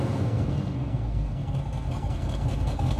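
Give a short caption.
1984 Chevy K20 pickup's carbureted engine idling steadily.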